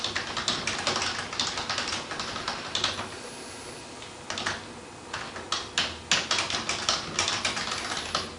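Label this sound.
clicking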